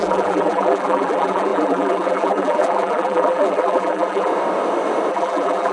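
Airliner cabin noise at takeoff: the underwing turbofan jet engines at high power give a steady rushing noise with a faint high steady whine.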